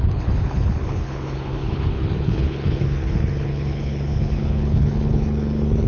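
American semi-truck diesel engine running as the truck drives past, a low drone that grows louder towards the end.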